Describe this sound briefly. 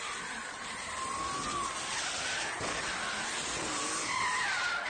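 Drift car sliding through a corner: tyres screeching while the engine is held at high revs, its note rising and falling.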